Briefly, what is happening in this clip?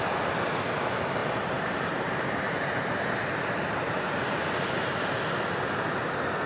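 Twin General Electric J79 turbojets of an F-4EJ Kai Phantom II running at taxi power as the jet rolls past: a loud, steady rush with a thin high whine.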